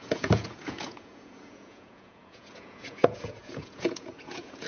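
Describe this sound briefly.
Rummaging through a cardboard box of paint supplies: spray cans, plastic mixing cups and plastic bags knocking and clattering against each other.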